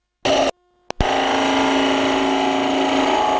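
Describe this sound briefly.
Wood lathe running while a skew chisel cuts a spinning wooden spindle: a steady, loud whirring hiss of the cut in long passes, broken by short pauses between passes.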